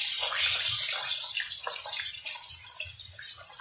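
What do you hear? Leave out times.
Parboiled, battered chicken pieces deep-frying in a pan of hot oil, sizzling steadily with many small crackles that swell and fade.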